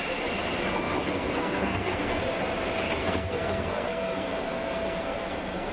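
Running sound inside a JR 201 series electric train's motor car: a steady rumble of wheels on rail. A sudden rise of hiss at the start fades over about two seconds, and a faint steady whine sounds through the second half.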